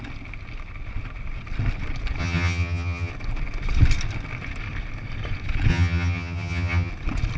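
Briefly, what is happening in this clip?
Mountain bike rolling fast down a rocky dirt trail: tyres crunching over loose stones and the bike rattling, with sharp knocks as it jolts over rocks, and a steady high buzz.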